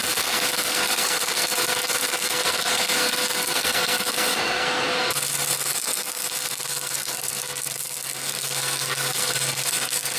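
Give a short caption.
Stick arc welding on steel angle iron: the arc crackles and sizzles steadily.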